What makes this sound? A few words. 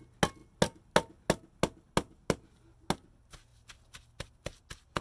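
hammer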